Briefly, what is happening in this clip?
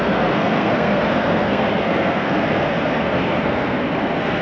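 Steady roar of a passing train.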